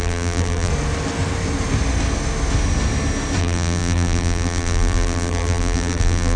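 A 500-size radio-controlled UH-60 Black Hawk scale helicopter in flight, its rotor and drivetrain heard from inside its own cockpit. A loud, steady mechanical hum with a thin high whine that wavers slightly in pitch.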